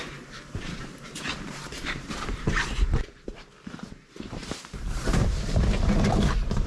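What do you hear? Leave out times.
Rustling and shuffling of someone climbing into a car's driver's seat.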